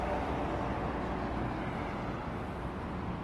太平市民活動中心, Linkou Dist., New Taipei City - Traffic sound
highway, Traffic sound
Zoom H2n MS+XY